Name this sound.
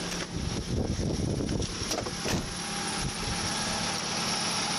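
engine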